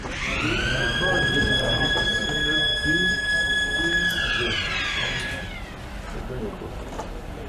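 Beam Imminent Warning siren of the Proton Synchrotron: a single tone that winds up about half a second in, holds steady for several seconds, then winds down and stops about five and a half seconds in. It signals that the machine has been switched to beam mode and beam is about to be sent in.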